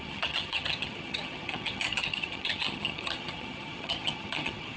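Typing on a computer keyboard: a quick, irregular run of key clicks, a short pause about three and a half seconds in, then a few more keystrokes.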